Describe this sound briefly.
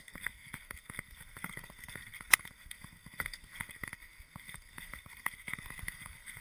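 Cube LTD Pro mountain bike ridden fast over rough dirt trail, heard through a chest-mounted action camera: a constant rattling clatter and rumble of tyres and frame over the bumpy ground.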